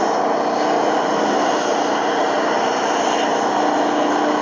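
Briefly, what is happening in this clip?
Twin propeller engines of an amphibious flying boat droning steadily as it descends and lands on the water.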